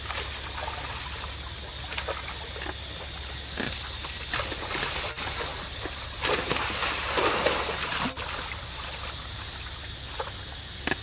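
Water trickling and splashing as macaques swim and paddle through a shallow pool. Scattered sharp splashes, and a louder stretch of splashing about six and a half to eight and a half seconds in.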